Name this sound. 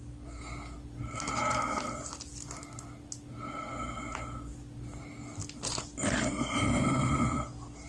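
breathing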